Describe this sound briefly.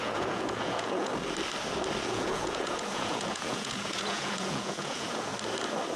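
Wind rushing over the microphone while skis slide over groomed snow with a steady hiss.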